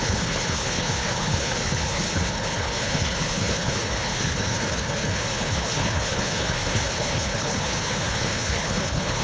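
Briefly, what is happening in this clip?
Claas Lexion combine harvester working under load as it cuts and threshes rapeseed: a loud, steady drone of diesel engine and threshing machinery with a fast low pulse underneath.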